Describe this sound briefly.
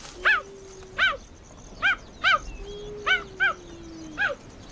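Cheetahs chirping.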